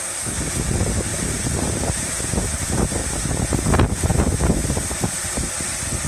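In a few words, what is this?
pouring water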